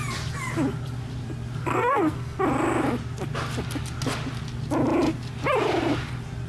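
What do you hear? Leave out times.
Bichon Frise puppies growling and yelping at play.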